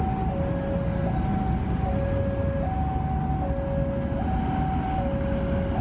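Railway level-crossing warning alarm sounding a steady two-tone signal, a lower and a higher tone alternating, each held just under a second. It warns that a train is approaching while the barriers are down. Traffic noise from passing cars and motorcycles runs underneath.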